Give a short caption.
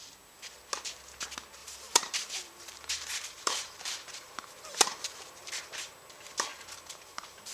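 Tennis ball hit back and forth with rackets in a rally.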